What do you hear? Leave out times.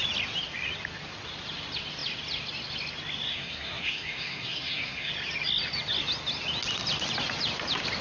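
Woodland birdsong: many small birds chirping and twittering all through, with a few sharp knocks and snaps now and then as branches are handled and stacked.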